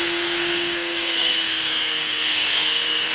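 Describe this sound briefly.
Handheld angle grinder running at full speed while grinding a small PVC elbow fitting.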